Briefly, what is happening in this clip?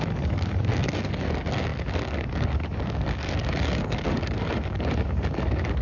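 Wind buffeting the microphone on a moving Harley-Davidson motorcycle, with a steady low rumble underneath.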